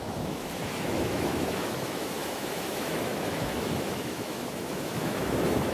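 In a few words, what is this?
ocean waves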